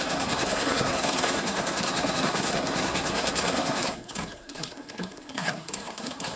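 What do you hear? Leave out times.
Brother Innovis 2800D embroidery machine stitching a design at speed: a fast, steady needle chatter.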